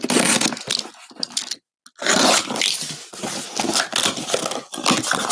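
Cardboard box being opened by hand: flaps pulled open and the contents slid and scraped against the cardboard, an irregular run of scraping, rustling and tearing noises with a short pause about one and a half seconds in.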